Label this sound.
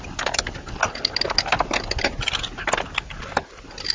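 metal lathe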